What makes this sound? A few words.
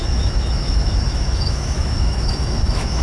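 crickets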